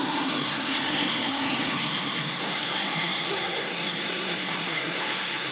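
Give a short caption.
Quadcopter's four brushless 2212 outrunner motors and propellers buzzing as it hovers low, the pitch of the motor tones shifting slightly as the motors adjust.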